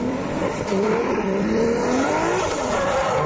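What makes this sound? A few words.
drift car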